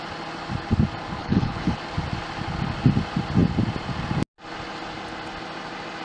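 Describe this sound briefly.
Dodge Ram 2500's Cummins turbo-diesel engine idling steadily.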